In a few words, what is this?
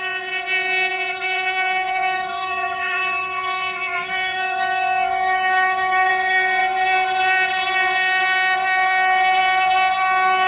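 train horn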